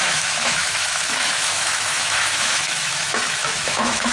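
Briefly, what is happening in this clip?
Sliced cow tongue and greens sizzling in a steel wok as a metal ladle stirs and tosses them. The steady frying hiss eases slightly over time, broken by a few sharp clinks of the ladle against the pan.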